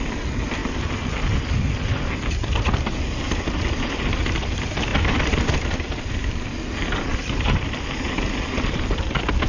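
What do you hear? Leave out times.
Nukeproof Dissent 290 RS downhill mountain bike descending a dirt trail at speed: a steady rush of wind on the microphone and tyres on dirt, with frequent knocks and rattles from the bike over bumps.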